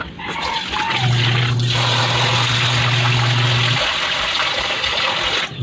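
Water pouring in a steady rush for about four seconds, starting abruptly about one and a half seconds in and cutting off suddenly near the end.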